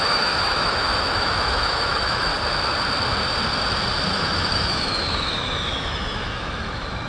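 Tupolev Tu-22M3's twin Kuznetsov NK-25 turbofans running with a steady high whine over jet noise as the bomber moves away down the runway. From about four and a half seconds in, the whine falls in pitch and the sound fades.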